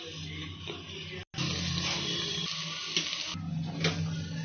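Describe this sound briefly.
Sliced onions sizzling in oil in a steel pot as they are stirred: a steady hiss over a low hum, broken off abruptly several times.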